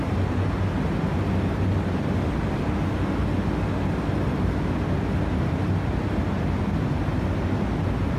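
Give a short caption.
Steady, loud drone of hydroelectric powerhouse machinery: a low, even hum under a wide noise, with no changes.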